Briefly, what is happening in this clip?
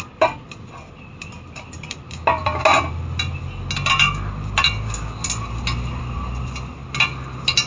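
Aluminium cooking pot with oil heating on a gas stove.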